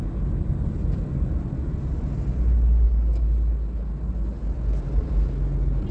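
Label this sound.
traffic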